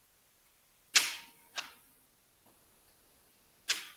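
Three sharp clicks with short fading tails: a loud one about a second in, a fainter one just after, and another near the end.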